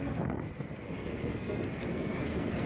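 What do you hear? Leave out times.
Steady engine and road noise from a moving vehicle, with wind buffeting the microphone.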